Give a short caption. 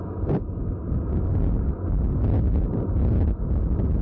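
Military trucks driving over desert sand.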